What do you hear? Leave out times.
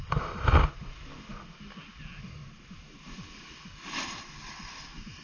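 Rumbling wind and handling noise on the camera's microphone.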